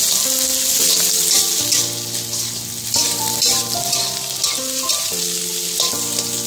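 Scrambled egg and mustard-green stems sizzling in a hot steel wok, stirred and tossed with a metal spatula that scrapes and ticks against the pan many times. Steady held tones sit underneath, changing pitch in steps.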